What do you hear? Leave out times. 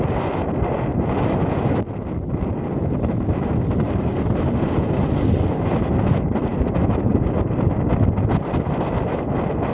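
Wind buffeting the microphone of a handlebar-mounted camera on a road bicycle riding at speed.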